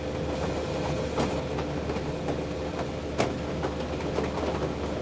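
Diesel air heater running steadily on undiluted filtered waste engine oil: an even rush from its combustion fan and burner with a faint steady hum, and a couple of faint clicks.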